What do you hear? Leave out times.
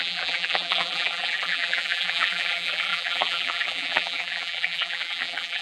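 Pieces of aar catfish frying in hot oil in an aluminium wok, sizzling steadily, with the scrape and tap of a steel spatula turning them.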